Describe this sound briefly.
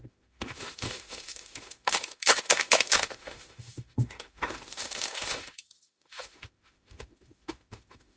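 Clear plastic 10-pocket binder pages rustling and crinkling as they are handled and put onto a ring binder, loudest in two spells.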